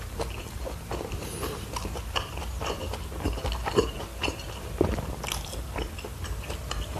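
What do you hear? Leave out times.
Close-miked mouth sounds of a man biting into and chewing a spicy Korean beef burger with cheese and vegetables in a soft bun: wet chewing with irregular small clicks and smacks, over a faint low hum.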